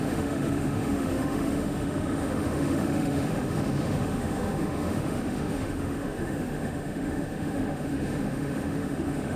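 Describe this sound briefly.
1997 KONE inclined elevator cab travelling along its inclined track, heard from inside the cab: a steady rumble with faint constant whine tones above it.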